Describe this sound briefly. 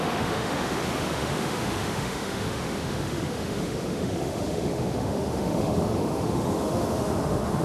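Ocean surf washing onto a sandy beach: a steady rushing hiss of breaking waves.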